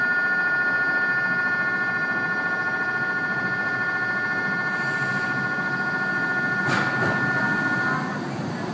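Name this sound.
station alarm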